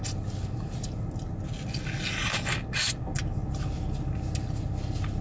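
Biting into and chewing a slice of watermelon close to the microphone: small wet clicks and crunches, with two louder crunching bites a little before halfway through, over a steady low hum.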